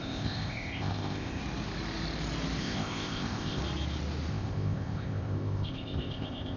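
A truck engine idling as a low, steady hum, with faint rapid high beeps in a few short spells.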